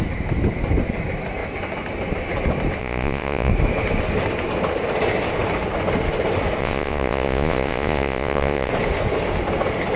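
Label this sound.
train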